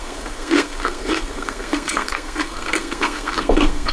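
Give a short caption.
Close-up eating sounds.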